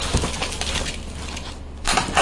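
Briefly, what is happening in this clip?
Hands handling a cream box and its packaging: scattered light taps and rustles.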